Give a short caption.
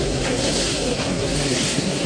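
Industrial vacuum fryer machinery running with a steady hum and hiss, with dry fried radish chips rustling as a hand stirs them in the basket.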